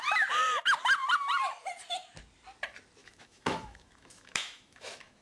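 Girls laughing hard in rapid, high-pitched bursts for about two seconds, then a few scattered knocks and handling bumps.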